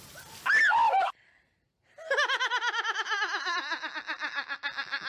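A short, loud cry about half a second in. After a brief gap, a woman laughs hard in rapid, evenly repeated high-pitched bursts for over three seconds, the pitch slowly sinking.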